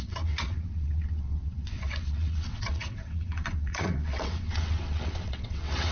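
Scattered light metallic clicks of clip pliers working the hose clamp on a power steering pump hose, over a steady low hum. Right at the end a louder rush begins as power steering fluid starts to spill from the loosened hose.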